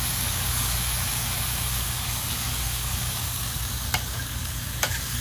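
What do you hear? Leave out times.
Cubes of steak sizzling as they sear in a hot skillet.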